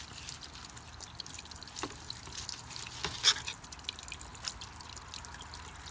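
Water dripping and trickling, with scattered light taps and scrapes, while fish are being cleaned and filleted.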